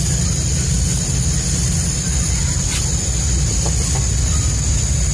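Rural ambience: a steady high-pitched insect drone over a constant low rumble, with a single sharp click about three seconds in.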